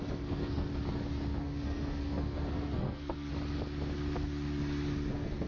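Motorboat engine running steadily at speed, with wind buffeting the microphone.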